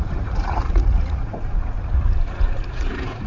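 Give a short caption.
Steady low rumble of wind and water around a small boat at sea.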